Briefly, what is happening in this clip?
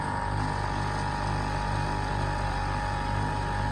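1948 Evinrude Sportsman 1.5 hp two-stroke outboard motor running steadily under way, a constant high note over a low drone with no change in speed.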